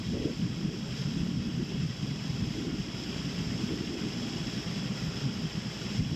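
Wind buffeting the camera's microphone: a steady, loud, low rumbling rush with no clear breaks.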